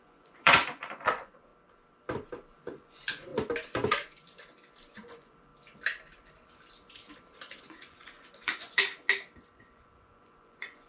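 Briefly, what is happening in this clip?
Kitchenware being handled: scattered clinks and knocks of glass jars, a bowl and a blender jug.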